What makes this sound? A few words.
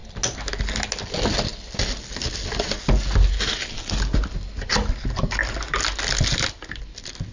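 plastic wrapper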